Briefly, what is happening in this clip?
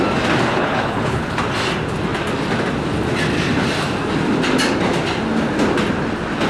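Double-stack container train rolling past at close range as it gets moving again after being recoupled: a steady rumble of the cars' wheels on the rail.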